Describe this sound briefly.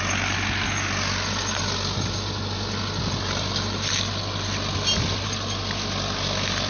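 Mahindra Arjun 555 DI tractor's diesel engine running steadily under load, pulling a three-bottom plough through hard, dry ground.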